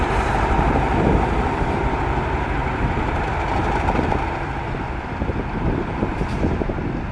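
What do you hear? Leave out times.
Class 37 diesel locomotive running light, its V12 diesel engine giving a steady low drone.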